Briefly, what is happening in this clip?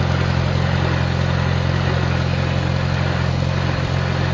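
Farmall 140 tractor's four-cylinder engine running at a steady speed while the tractor drives: a constant low drone that does not change in pitch or level.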